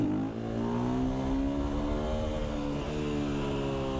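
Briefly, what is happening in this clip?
Husqvarna FE 350 single-cylinder four-stroke enduro engine under way.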